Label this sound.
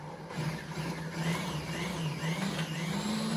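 blender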